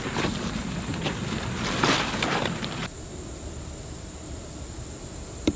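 Leaves and foliage rustling and crackling as a soldier in a leafy ghillie suit crawls through undergrowth, loudest about two seconds in and stopping suddenly about three seconds in. Then only a quiet steady hiss with a thin high tone, and a single sharp click near the end.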